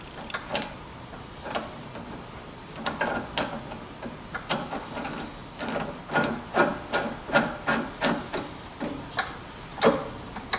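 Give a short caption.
Metal hand tool clicking and scraping against a Motobecane AV7 moped engine's flywheel as the flywheel puller is fitted.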